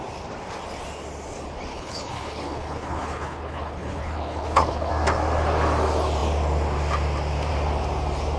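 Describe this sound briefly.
Radio-controlled racing trucks running on a dirt off-road track.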